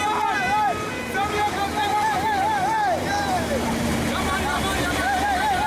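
A high voice chanting in short phrases that rise and fall, over the steady low rumble of vehicle engines.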